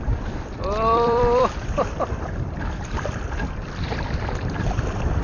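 Wind buffeting the microphone over choppy river water slapping around a kayak, a steady low rumble. About a second in, a brief held call with a slight rise in pitch stands out.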